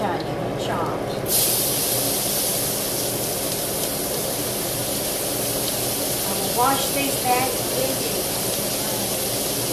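Chopped onions hitting hot lard in a cast-iron skillet: a sizzle starts suddenly about one and a half seconds in and then runs on steadily.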